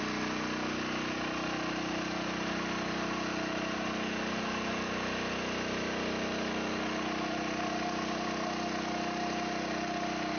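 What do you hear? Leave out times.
Electric-start generator engine running steadily, a constant hum.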